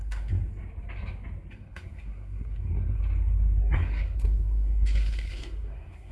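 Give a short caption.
ZUD elevator car travelling in its shaft.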